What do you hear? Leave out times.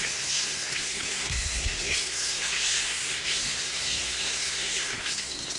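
Kitchen tap running water into a sink in a steady gush.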